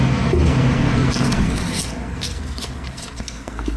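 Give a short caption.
Steady low hum with a few light clicks of the stainless workpiece and sanding block being handled.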